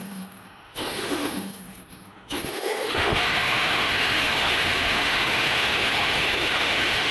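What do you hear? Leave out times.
3D-printed, regeneratively cooled LOx/kerosene liquid rocket engine in a static hot-fire test.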